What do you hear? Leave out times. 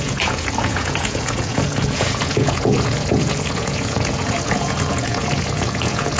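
Liquid boiling hard in a steel kadhai, a steady bubbling hiss. A few sharp clinks of a metal ladle against the pan come through.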